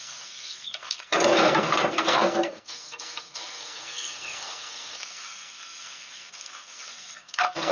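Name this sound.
spray can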